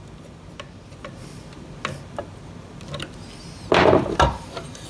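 A few faint clicks of a screwdriver working a terminal screw, then, about three and a half seconds in, a loud short clatter as a screwdriver is set down on a wooden workbench.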